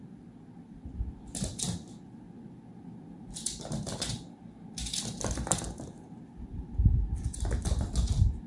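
A small dog's claws clicking and skittering on a hardwood floor as it scurries about, in four bursts of rapid clicks, with dull thumps of footfalls in the last burst.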